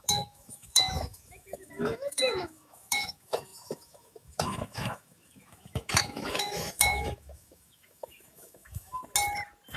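A cow suckling at her own udder: intermittent short sucking and slurping sounds, with the metal bell at her neck clinking briefly several times as her head moves.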